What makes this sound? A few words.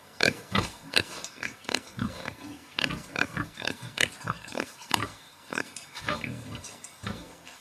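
goose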